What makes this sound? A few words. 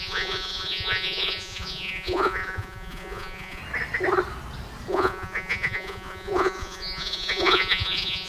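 animal calls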